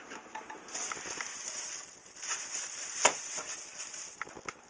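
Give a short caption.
Plastic bubble wrap rustling and crinkling as it is pulled from a packed clock by hand.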